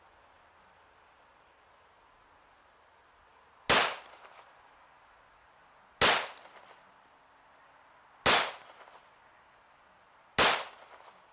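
Colt 1911 Competition pistol in .45 ACP firing four slow aimed shots, a little over two seconds apart, each with a short echo.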